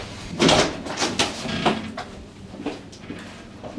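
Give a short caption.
Door banging and knocking in a small room.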